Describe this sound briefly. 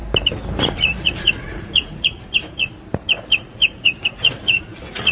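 Rainbow lorikeet chirping.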